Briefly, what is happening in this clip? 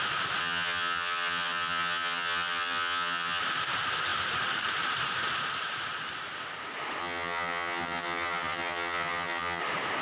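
Heavy rain falling steadily.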